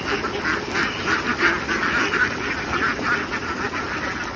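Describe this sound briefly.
A large flock of domestic ducks quacking continuously, many calls overlapping in a steady chatter.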